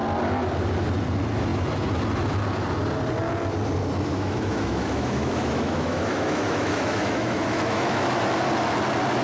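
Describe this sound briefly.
Sportsman-class dirt-track race cars running laps around the oval, their engines a continuous loud drone with pitches rising and falling as cars pass.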